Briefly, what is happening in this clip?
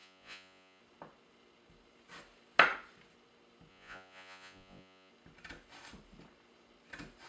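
Chef's knife dicing a raw yam on a wooden cutting board: the blade knocks on the board at an irregular pace, singly or in small clusters.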